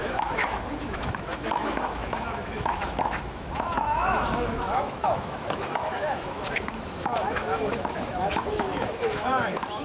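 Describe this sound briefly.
A one-wall handball rally: irregular sharp smacks of a hand striking the small blue rubber ball and the ball hitting the concrete wall and court. Voices talk and call out throughout.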